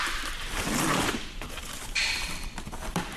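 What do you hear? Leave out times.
A cardboard shipping box being cut open and unpacked: irregular rustling and scraping of cardboard and foam packing, with short knocks as flaps and contents are handled.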